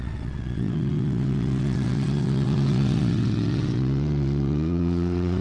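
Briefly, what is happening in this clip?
A motorcycle engine accelerating out of a bend.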